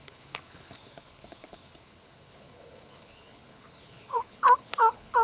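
Turkey yelping: a run of six loud, evenly spaced calls, about three a second, beginning near the end after a few faint clicks.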